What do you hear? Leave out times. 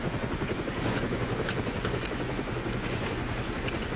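Helicopter passing overhead.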